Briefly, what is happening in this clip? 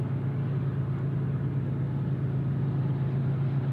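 Union Pacific GE C45ACCTE (ES44AC) diesel locomotives working a freight train, a steady low engine drone that grows slightly louder as the train approaches.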